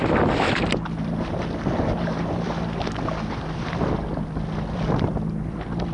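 Yamaha 25 hp outboard motor running steadily at speed, with water spray and wash against the inflatable boat's hull and wind buffeting the microphone. About a second in there is a sharp click, after which the wind and spray noise drops and the engine's steady hum is clearer.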